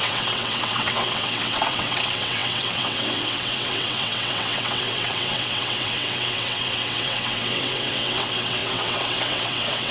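Steady hiss and low hum of room noise, with a few faint crinkles and ticks from a plastic zip-top bag being pressed flat and handled.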